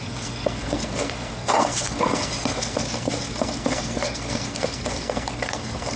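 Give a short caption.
Gloved hands handling small brass binocular parts: irregular light clicks, taps and rubbing of metal on metal.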